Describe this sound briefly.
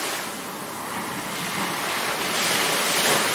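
Rough, stormy surf.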